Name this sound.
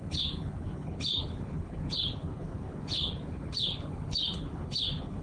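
bird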